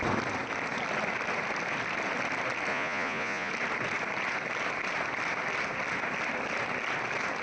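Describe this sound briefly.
Audience applauding: sustained, steady clapping from a crowd that runs on without a break.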